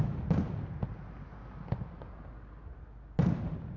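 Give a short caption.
Professional display firework shells bursting overhead: two light pops.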